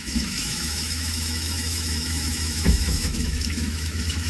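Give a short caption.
Water running from a kitchen tap into a stainless steel sink while a woven basket is scrubbed with a sponge and rinsed under the stream, over a steady low hum.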